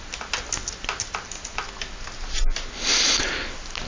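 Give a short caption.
Computer keyboard typing: a run of quick, light keystrokes.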